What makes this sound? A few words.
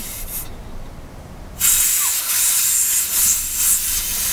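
air leak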